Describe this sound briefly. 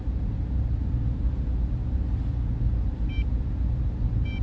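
Sci-fi spaceship interior ambience: a steady deep machinery rumble and hum.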